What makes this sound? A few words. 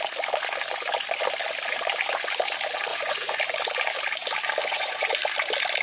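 fountain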